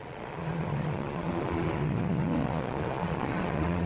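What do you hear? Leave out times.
Engines of classic cars and pickup trucks driving past one after another.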